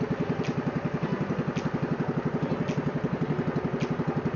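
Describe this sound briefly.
Motorized bangka's boat engine running steadily under way, with a fast, even putter.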